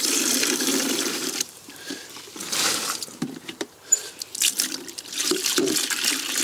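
Rinse water poured out of a plastic bucket into an outdoor drain gully, a heavy splashing pour for about two seconds that then thins to scattered splashes and drips as the bucket is shaken out.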